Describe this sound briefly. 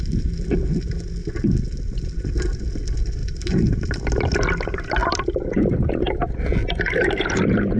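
Water sloshing and gurgling close to the microphone, with scattered knocks.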